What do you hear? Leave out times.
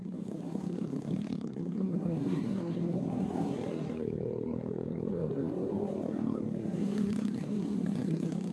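Several Kikker 5150 Hardknock bobber motorcycles running together on a group ride, their engine notes rising and falling as the riders roll on and off the throttle.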